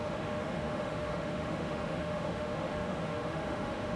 вулиця Поштова, Костянтинівка, Донецька область, Украина - Звуки работы кондитерской фабрики КОНТИ
Вечерняя улица, вторая смена на Конти, работа фабрики